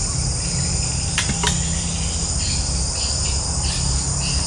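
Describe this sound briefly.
A steady chorus of forest insects calling in high, unbroken tones, with scattered light clicks and knocks through it.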